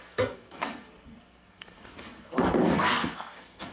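A toilet's lid and flush handle knock sharply three times. About two and a half seconds in comes a loud rushing burst lasting about a second.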